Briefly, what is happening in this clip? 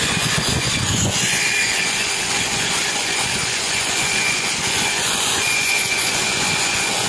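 Small electric motor spinning a wire wheel brush while rusty steel clipper parts are pressed against it: a steady scrubbing hiss of wire on metal stripping rust, over the hum of the motor.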